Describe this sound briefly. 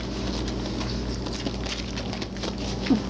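Plastic tarp crinkling and rustling as three-week-old basset hound puppies crawl and scramble over it.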